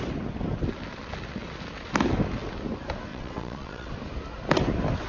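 Aerial fireworks shells bursting overhead: three sharp bangs about two and a half seconds apart, the last two the loudest, with fainter pops between them over a steady low rumble.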